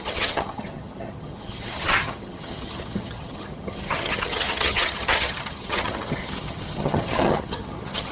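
Pages of a Bible being turned and handled in a run of irregular rustling, crinkling swishes, the louder ones about two, four and a half and seven seconds in.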